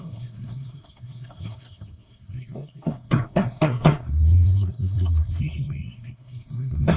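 A 2B pencil rubbed quickly back and forth over paper pressed onto a car engine's stamped engine number, a run of about six short scratching strokes about two and a half seconds in, over a low rumble.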